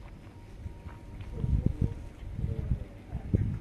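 Footsteps on a rocky, stony path: irregular heavy steps, strongest about two seconds in and again near the end, with faint voices in the background.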